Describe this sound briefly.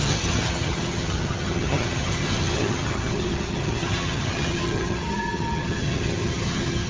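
CN freight train's cars rolling past: a steady low rumble of wheels on rail.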